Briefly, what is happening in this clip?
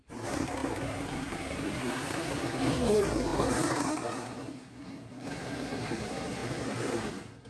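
NASCAR stock car's V8 revving hard while doing a burnout, rear tyres spinning on the tarmac.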